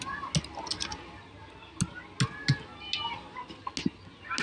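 Typing on a computer keyboard: about a dozen short, separate key taps, unevenly spaced.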